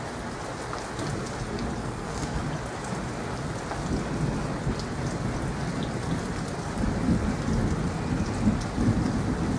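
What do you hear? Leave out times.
Steady rain falling, a dense even hiss.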